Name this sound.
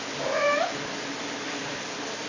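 cat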